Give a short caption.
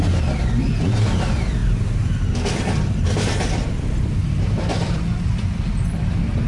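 Motorcycles riding slowly in low gear, engines running with a steady low rumble.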